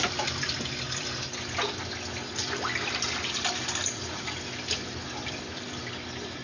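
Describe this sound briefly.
Reef aquarium water splashing and trickling, with many small drips, over a steady low hum.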